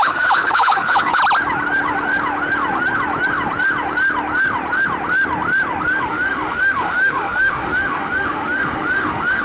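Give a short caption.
Emergency vehicle siren in a fast yelp.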